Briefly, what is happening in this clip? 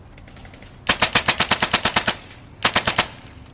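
Airsoft rifle firing three full-auto bursts of rapid, evenly spaced shots.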